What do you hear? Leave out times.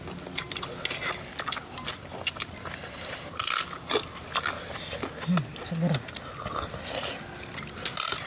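Spoons clinking and scraping against soup bowls as people eat, in scattered sharp clicks.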